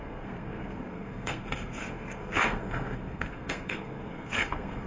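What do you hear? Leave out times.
Irregular short crackling and rustling of a cloth waxing strip being pressed and rubbed down by hand over wax on an arm.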